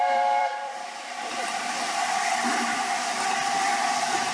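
LNER A4 Pacific 60009 Union of South Africa sounds a short blast of its chime whistle, several notes at once, lasting well under a second at the start. A steady hiss of escaping steam follows.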